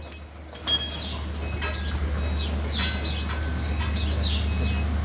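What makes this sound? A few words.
hammer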